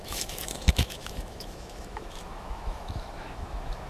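Steady outdoor ambience hiss, with a few sharp clicks and knocks in the first second, the loudest just before the one-second mark.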